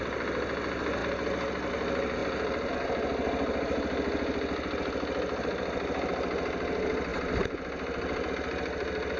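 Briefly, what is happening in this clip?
Honda Vision scooter engine running steadily at idle.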